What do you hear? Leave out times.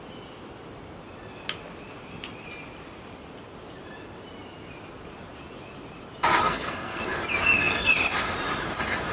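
Hand brace with an auger bit boring into a poplar log: a dense crunching, squeaking cutting sound with many sharp clicks.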